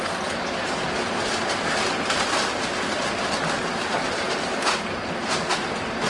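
Steady hissing and sizzling of a hot restaurant griddle station, with a few light clicks as the buns are handled.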